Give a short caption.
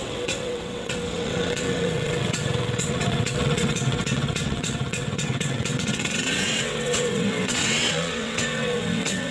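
Vespa Super's two-stroke single-cylinder engine running through a BigBox aftermarket exhaust. Its pitch rises and falls with the throttle.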